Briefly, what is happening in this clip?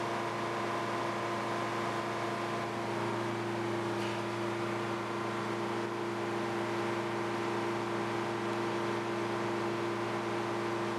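Circular sawmill running steadily, its large blade spinning free with no board in the cut, over the steady hum of the engine that drives it, with several held tones.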